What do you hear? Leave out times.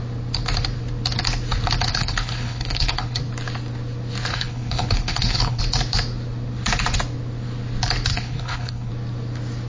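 Continuous touch-typing on a backlit full-size computer keyboard with low-profile keys: a dense, irregular patter of key clicks.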